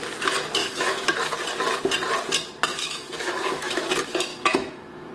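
Wooden spoon stirring blueberries and granulated brown sugar in an aluminium pot, scraping against the bottom and sides in quick repeated strokes, stirred constantly so the sugar doesn't stick. The scraping dies down about five seconds in.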